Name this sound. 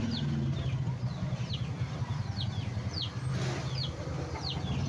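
rooster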